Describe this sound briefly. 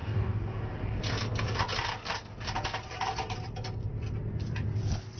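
Truck engine idling with a steady low hum.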